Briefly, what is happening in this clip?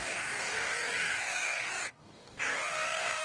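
DeWalt 10.8 V cordless drill-driver running on an aftermarket eBay replacement battery, driving a long screw into a log in several runs with short stops between. In the last and longest run the motor's whine sinks slowly in pitch as it labours, and the battery barely gets the screw in.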